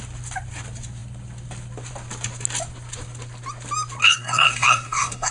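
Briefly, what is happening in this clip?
A litter of three-week-old Australian Shepherd puppies whimpering in short, high-pitched calls that come in clusters.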